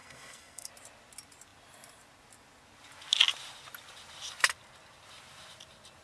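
Car rolling with its engine switched off and in neutral, heard from inside the cabin: a faint steady rumble of the tyres on the road. A short rustle about three seconds in and a sharp click about a second later stand out above it.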